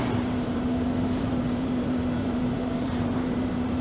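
A steady mechanical hum: one constant low tone over an even hiss, with a few faint ticks.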